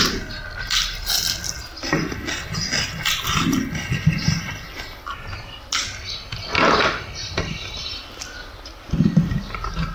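Close mouth sounds of someone eating rice and chicken curry by hand: wet chewing with lip smacks and small clicks at irregular moments.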